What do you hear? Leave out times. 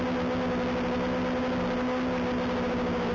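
An engine running at a steady speed.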